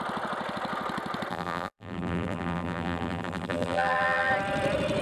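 Small boat's outboard engine running steadily with a rapid, even firing beat. The sound drops out for an instant about two seconds in. From about three and a half seconds a steady tone with several pitches sounds over the engine twice.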